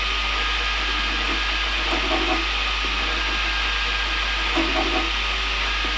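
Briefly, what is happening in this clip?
Prusa i3 Mk2 3D printer running a print.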